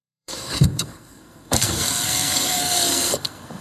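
A loud thump and a click, then a steady whine with a thin, nearly level tone lasting about a second and a half, like a small electric motor.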